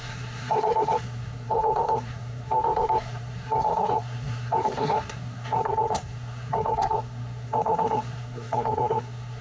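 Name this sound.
alarm panel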